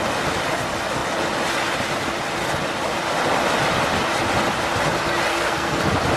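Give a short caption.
The bulk freighter CSL Assiniboine's hull breaking through harbour ice: a steady rushing, crushing noise that grows louder as the ship comes alongside, with a faint steady hum underneath.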